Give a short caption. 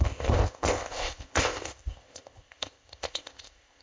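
Knocks and rattles of an RC crawler tank fitted with metal tracks being handled and lifted on a tabletop.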